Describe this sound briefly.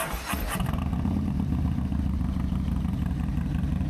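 Harley-Davidson Milwaukee-Eight 117 V-twin with a Bassani 2-into-1 Super Bike exhaust being started.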